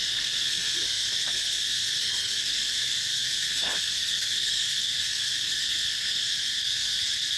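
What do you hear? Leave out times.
A steady chorus of insects: a continuous high, even buzz that does not let up.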